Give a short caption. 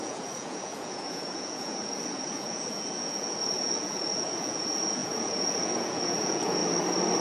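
Crickets trilling steadily at a high pitch.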